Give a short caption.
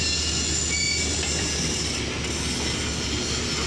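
Manitowoc 8500 crawler crane travelling on its steel tracks: a steady engine drone under the rattle and squeak of the track shoes.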